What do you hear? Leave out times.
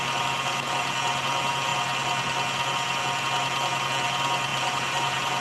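Stand mixer motor running steadily, its wire whisk beating egg whites in a stainless-steel bowl into meringue that is close to stiff peaks.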